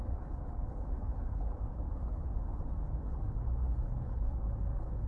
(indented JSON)
{
  "title": "Tempelhof, Berlin - drone, ambience",
  "date": "2013-12-17 13:20:00",
  "description": "it's noisy today on the Tempelhof airfield. deep drones from the motorway A100 south-west, and from excavating work. a pond will be build for advanced water management, the work has started in autumn 2013.\n(PCM D50, Primo EM172 spaced)",
  "latitude": "52.48",
  "longitude": "13.40",
  "altitude": "34",
  "timezone": "Europe/Berlin"
}